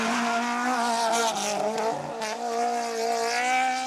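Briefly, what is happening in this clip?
Rally car engine held at high revs as the car drives through a bend.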